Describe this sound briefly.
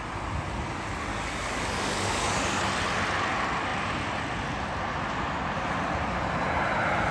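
Jet engines of airliners landing.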